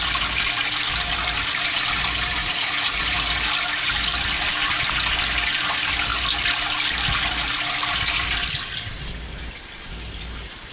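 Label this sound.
water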